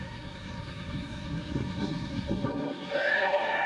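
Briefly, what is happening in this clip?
Steam locomotive running.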